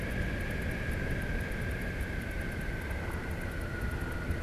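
Honda Hornet 900 motorcycle cruising at a steady speed: its inline-four engine running through newly fitted replacement exhaust silencers, under a steady rush of wind and road noise. A steady high whine runs over it and sags slightly in pitch near the end.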